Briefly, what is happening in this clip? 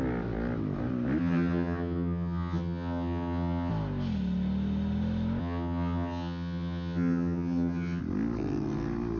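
Honda dirt bike's single-cylinder four-stroke engine revving up and falling back again and again as it is ridden through sand, with some knocks and clatter.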